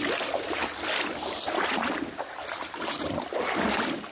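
Feet wading through shallow creek water over gravel, with a slosh and splash at each stride, about one step a second.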